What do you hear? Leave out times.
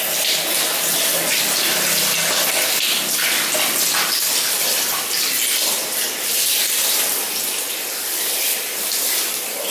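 Handheld salon shower head spraying water onto a person's hair and scalp over a shampoo basin: a steady hiss of running water with irregular splashing and crackle as the water hits the hair and hands.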